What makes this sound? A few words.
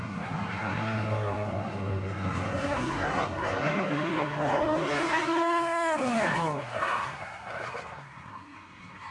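car engine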